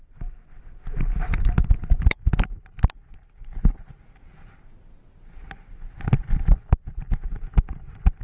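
Irregular rattling and knocking from a dog's back-mounted camera harness and metal chain collar as the dog moves about in snow. The rapid knocks come in two bouts, with a quieter stretch between them.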